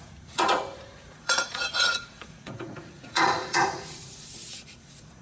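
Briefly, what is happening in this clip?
Long wrench clinking and clanking on an over-tightened oil drain plug of a Cummins engine's oil pan as the plug is forced loose.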